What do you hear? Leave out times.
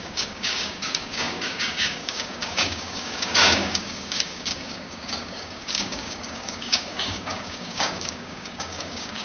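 Irregular rustling and crackling of newspaper lining a cage floor as a kitten shifts about on it while being petted, with a few louder scuffs scattered through.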